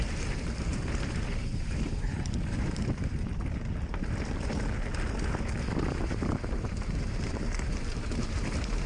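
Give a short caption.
Mountain bike descending fast over a rocky, stony trail: wind buffets the microphone in a steady low rumble, with the bike rattling and knocking now and then over the stones.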